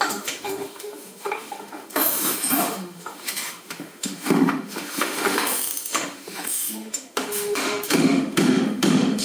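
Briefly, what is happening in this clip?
Steel gearbox parts and hand tools clinking and knocking against the gearbox casing and a metal-topped workbench while a synchromesh gearbox's counter shaft and gears are fitted by hand: many irregular metallic clicks and knocks.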